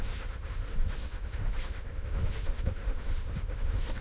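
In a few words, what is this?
panting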